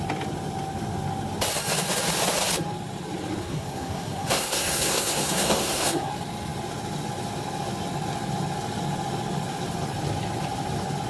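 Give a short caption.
Meat band saw running with a steady whine while its blade cuts through a beef short loin, bone included.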